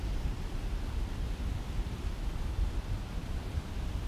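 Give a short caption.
Steady rush of fast, churning, foaming water, with wind buffeting the microphone.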